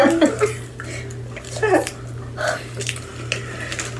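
Brief voices at the start and a short murmur about two seconds in, then small scattered clicks and mouth sounds as people suck on chili-coated lollipops, over a steady low hum.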